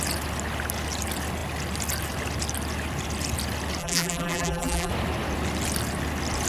Niaqornat, Grønland - Melt water
The trickle of melt water in the pipe, leading to the fresh water supply of the village. Recorded with a Zoom Q3HD with Dead Kitten wind shield.
Greenland